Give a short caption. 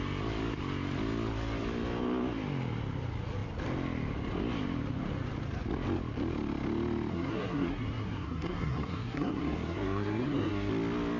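Yamaha two-stroke dirt bike engine, heard from on the bike, revving hard and shifting around a motocross track: the pitch climbs and drops back again and again, over a steady rush of wind and track noise.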